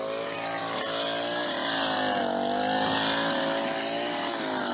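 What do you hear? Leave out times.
Small two-stroke engine of a string trimmer running at high speed, its pitch wandering up and down as the line cuts through grass and weeds.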